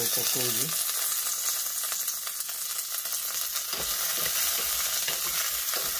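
Fresh curry leaves sizzling and spattering in hot olive oil with mustard seeds and lentils in a stainless steel pan: the tempering (tadka) stage. From about three and a half seconds in, a wooden spatula stirs and knocks against the pan.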